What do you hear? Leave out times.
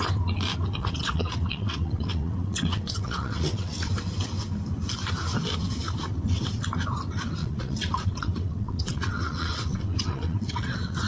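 Wet chewing and mouth sounds of a person eating dal and rice by hand, with irregular soft smacks and clicks and a few louder ones, plus the squish of the hand mixing rice on a steel plate, over a steady low hum.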